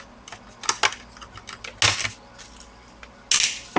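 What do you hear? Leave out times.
Scattered small clicks, taps and scrapes of a screwdriver, tweezers and plastic laptop parts being handled while cables are unplugged and the cooling fan is unscrewed and lifted out, with a few sharper knocks.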